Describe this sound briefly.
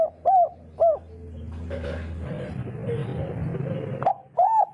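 Spotted dove cooing in the 'kuk 3' style.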